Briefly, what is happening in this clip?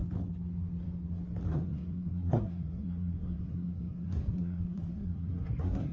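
Kitchen knife sawing through the thick spiky rind of a large, not-yet-ripe jackfruit: a few scattered crunching cuts.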